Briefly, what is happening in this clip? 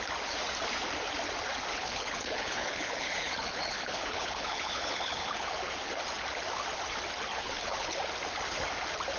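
Water of a small stream running steadily, an even rushing and babbling.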